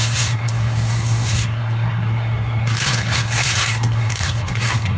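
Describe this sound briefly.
Water boiling in a stainless steel frying pan, with irregular pops and crackles over a steady low hum.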